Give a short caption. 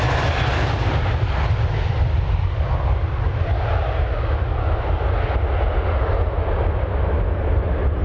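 Boeing 737-800 airliner's CFM56 turbofan engines at takeoff power on the takeoff roll.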